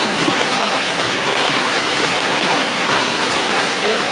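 Steady patter of rain, a dense even hiss of many small drop ticks.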